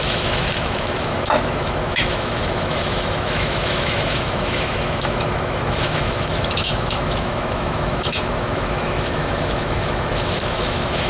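Green bell pepper pieces sizzling on a hot Dash Mini Griddle, a steady hiss, with a few light clicks of tongs lifting pieces off the griddle plate and dropping them into a bowl.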